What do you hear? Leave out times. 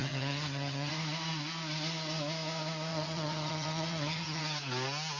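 A youth ATV's small engine running hard under throttle.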